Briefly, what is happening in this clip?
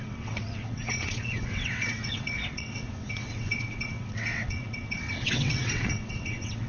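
Farmyard ambience: birds chirping and calling over a steady low hum.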